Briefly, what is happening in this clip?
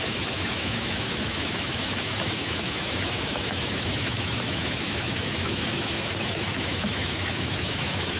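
Steady rain falling on leafy foliage: an even hiss with scattered louder drops.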